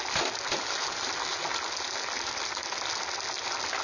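Octopus and tomato sauce sizzling in a pan on the stove, the octopus cooked through: a steady crackling hiss, with two sharp clicks in the first second.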